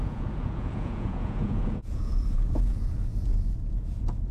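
Car cabin noise while driving on a motorway: steady road and engine rumble with tyre hiss. About two seconds in it cuts sharply to a duller, deep rumble with less hiss and a couple of faint clicks.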